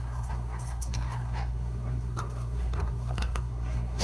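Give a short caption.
Pit bull mix puppy chewing a hard plastic Nerf ring chew toy: irregular, crunchy clicks of teeth biting down on the plastic.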